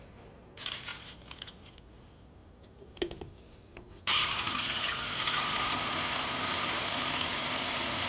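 Tap water running in a steady stream into an enamel tray of live blue crabs in a stainless steel sink, starting abruptly about three and a half seconds in. Before it, a few brief rustles and a click.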